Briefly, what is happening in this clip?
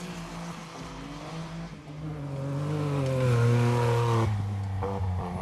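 Engines of sport side-by-side off-road buggies revving hard as they launch and race across sand. The engine note wavers.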